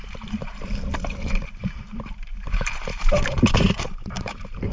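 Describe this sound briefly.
Sea water sloshing and gurgling as a diver hauls himself out of the water onto a concrete tetrapod, with irregular knocks and scrapes.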